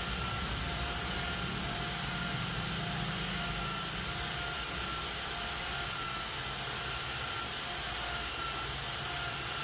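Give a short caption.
Electric drill spinning an engine valve against its seat in the cylinder head with abrasive lapping compound thinned with a little oil, the fine lapping stage that smooths the seat so the valve seals. A steady whine over an even hiss.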